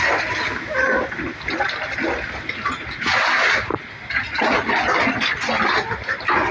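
Wet pig feed splashing into a trough in repeated surges as it is poured from a scoop, with pigs slurping and chomping at it.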